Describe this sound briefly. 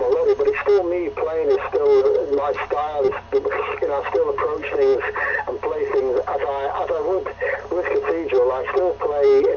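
A man talking without a break, his voice thin and narrow as if heard over a phone line.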